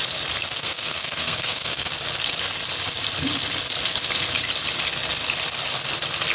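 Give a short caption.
Battered chicken pieces deep-frying in hot ghee in a metal pan: a steady sizzle with fine crackling from the bubbling fat.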